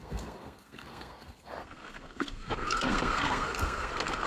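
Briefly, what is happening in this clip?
Mountain bike rolling down a steep rock slab, its tyres and frame clattering over rock and roots.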